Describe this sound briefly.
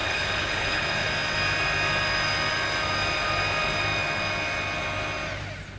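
Electric motor of a Betamate two-part urethane applicator gun whining steadily as it drives the pistons and mixer, pushing out a bead of windscreen adhesive.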